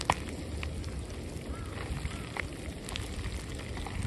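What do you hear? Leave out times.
Popcorn kernels popping in hot oil in a foil pan, the oil laced with juice from crushed wild grapes.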